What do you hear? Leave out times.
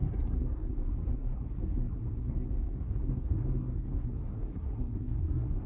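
Steady engine and road rumble of a Dacia car being driven, heard from inside the cabin.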